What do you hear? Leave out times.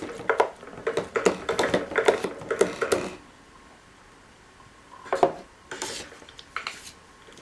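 Knife blade chopping through soft clay and striking the board beneath, in a run of quick, uneven strokes.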